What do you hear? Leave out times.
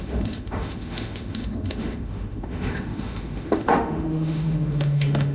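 Small clicks, clacks and rattles of gloved hands working on a VW CFFB 2.0 TDI engine's cylinder head, unscrewing and refitting the compression tester's hose and adapter to move it to the next cylinder.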